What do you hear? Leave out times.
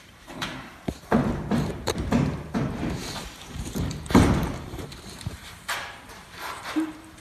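Thin aluminum sheet being handled and bent over a pipe on a wooden table, giving irregular knocks, thumps and sheet-metal rattles.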